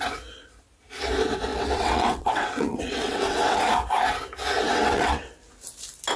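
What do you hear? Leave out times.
Scraping and rubbing in the barrel channel of a wooden rifle stock.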